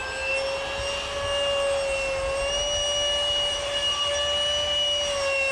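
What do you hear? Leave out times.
64 mm electric ducted fan of an RC F-35 model jet in flight.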